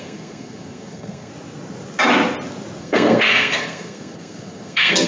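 Snooker balls and cue knocking on the table: three sharp clacks about a second or two apart, each ringing away briefly.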